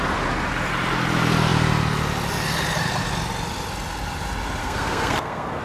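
Road traffic noise with a vehicle engine passing, loudest about one and a half seconds in. The sound changes abruptly shortly before the end, dropping to quieter street ambience.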